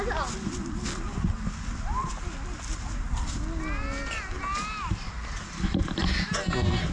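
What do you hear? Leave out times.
Young children's voices at play.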